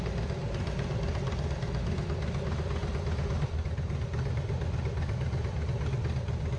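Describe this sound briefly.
Harley-Davidson motorcycle's V-twin engine idling steadily as the bike creeps along at walking pace and comes to a stop.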